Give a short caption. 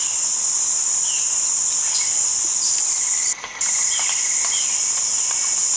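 Steady, high-pitched chorus of rainforest insects.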